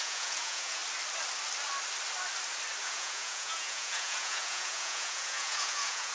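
Heavy thunderstorm rain in a steady, loud downpour, heard from under a gazebo canopy.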